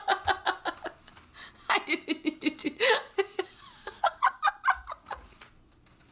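A woman laughing hard in quick, repeated bursts, in three runs that fade out after about five seconds.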